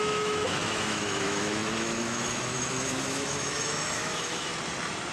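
A loud, steady railway warning tone on one note that cuts off sharply about half a second in. Then the mixed running of waiting motorcycles and cars, with several engine notes rising in pitch.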